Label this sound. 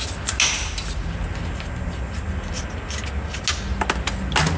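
drain plug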